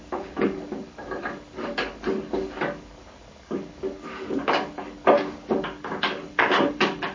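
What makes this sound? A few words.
lathe parts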